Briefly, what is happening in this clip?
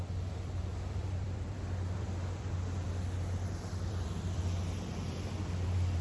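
Wind buffeting the microphone and rushing water on the open deck of a river ferry, over the steady low drone of the ferry's engine.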